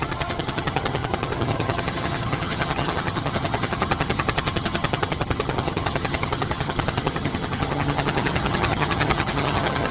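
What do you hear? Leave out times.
Robinson R44 helicopter's main rotor chopping in a fast, even beat with the engine running, as it hovers over snow and lifts off.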